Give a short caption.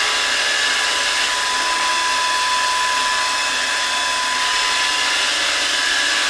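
Samsung Tango robot vacuum cleaner running as it drives over a laminate floor: a steady whirr of its suction fan and brush motors, with a thin, even whine on top.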